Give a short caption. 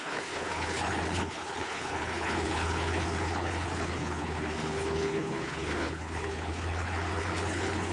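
Heavy diesel earthmoving machinery running with a steady low drone, broken several times by abrupt short gaps where the sound cuts and resumes.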